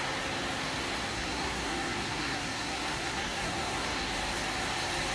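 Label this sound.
vacuum pump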